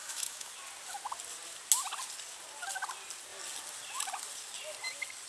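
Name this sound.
turkey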